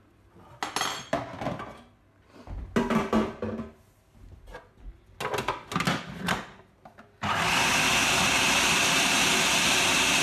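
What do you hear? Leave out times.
Knocks and clatter as baked apples are dropped into a food processor bowl and the lid is fitted.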